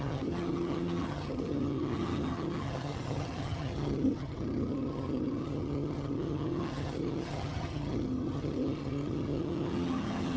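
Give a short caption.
2018 Beta 500RR dual-sport dirt bike's single-cylinder four-stroke engine running under way on a trail ride, its pitch and level rising and falling as the throttle is opened and rolled off.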